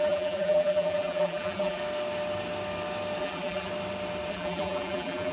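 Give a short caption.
Four-spindle CNC router running, its spindles whining steadily as the bits cut into a wooden panel, over the rush of air in the dust-extraction hoses.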